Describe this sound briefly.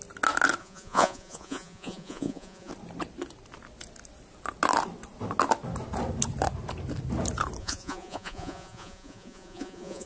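White slate pencils being bitten off and chewed close to the microphone.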